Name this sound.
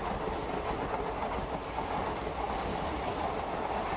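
train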